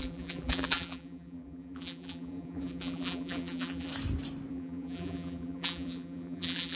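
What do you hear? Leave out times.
Hookah aluminium foil rewinding machine running with a steady low hum, over irregular crackling and rustling of the foil and spells of sharp clicking as the foil is wound and handled.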